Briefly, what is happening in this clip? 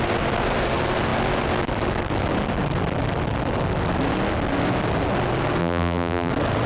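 IMCA dirt modified race car's V8 engine running hard, heard from inside the cockpit, its pitch rising and falling as the throttle comes on and off, with wind buffeting the microphone.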